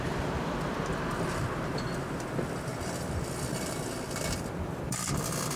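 Microwave oven running with a steady low hum. About five seconds in, a sudden loud burst of noise lasting under a second.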